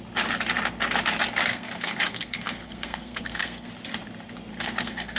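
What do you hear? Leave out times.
Plastic wrapper of a package of dry spaghetti crinkling and crackling in the hands as it is handled and pulled open: an irregular run of many small crackles and rustles.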